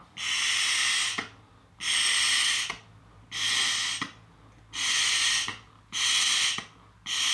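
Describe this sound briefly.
A 24-inch balloon being blown up by mouth.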